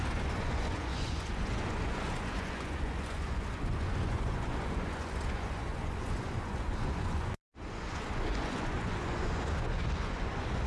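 Wind buffeting the microphone of a camera riding on a moving bicycle: a steady, loud rumble. The sound drops out for a moment about seven and a half seconds in.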